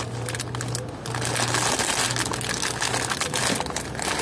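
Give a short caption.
Plastic crinkling and rustling, irregular crackles as a small wire connector and its packaging are handled, over a faint steady low hum.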